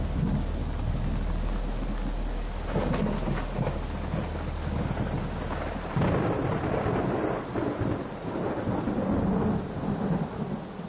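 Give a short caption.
Thunderstorm.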